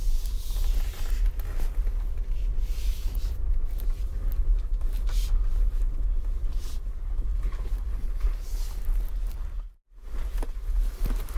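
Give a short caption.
Tesla Model Y cabin on a rough unsurfaced track: a steady deep rumble of tyres and suspension over the bumpy ground, with no engine note.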